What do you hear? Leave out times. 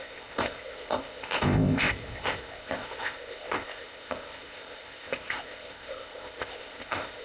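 Kitchen food-preparation sounds: a quiet stretch.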